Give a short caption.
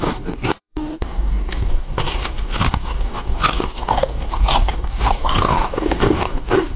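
Close-miked crunching and chewing of frozen ice pieces coated in matcha powder: dense, rapid crunches as the ice is bitten and chewed.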